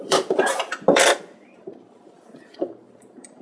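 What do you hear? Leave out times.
Hands handling adhesive tape strips on chipboard, with a few short crackling rips as tape is pulled and its backing peeled off.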